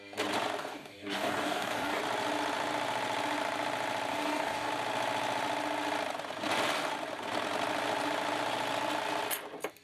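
Brother 1034D serger (overlocker) running at a steady speed as it stitches and trims a seam in fabric, with a short dip about a second in. It stops near the end, followed by a few sharp clicks.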